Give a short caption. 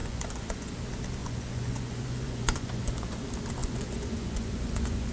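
Typing on a computer keyboard: light, irregular key clicks, faint.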